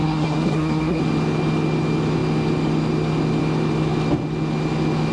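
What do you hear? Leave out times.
Hydraulic circular sawmill running with a steady drone, its large blade sawing boards off a white pine cant.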